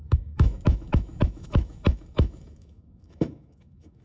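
Claw hammer striking beneath a lifted asphalt shingle tab: eight quick sharp blows, about three a second, then a single blow a second later.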